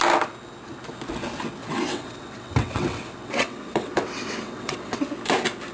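Chef's knife knocking on a plastic cutting board while slicing green bell pepper: about half a dozen sharp, irregular knocks, the loudest just under half a second in.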